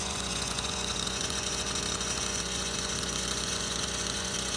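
Sterwins PCS2-35.3 two-stroke petrol chainsaw running steadily on its first run, then starting to wind down right at the end as it is switched off.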